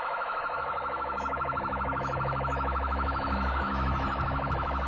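Police car siren with a rapid warbling wail, heard loud from inside the patrol car, with a low rumble underneath.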